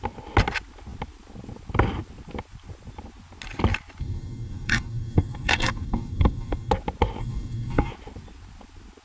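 Irregular knocks, clicks and rustles from a pole-mounted action camera and the harness straps jostling in flight, over wind on the microphone.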